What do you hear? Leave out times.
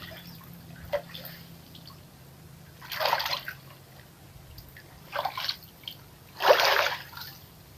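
Water splashing and sloshing in about five separate bursts.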